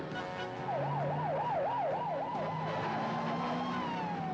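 Police car siren, rapidly warbling up and down about three times a second, then holding a single tone and gliding down in pitch near the end.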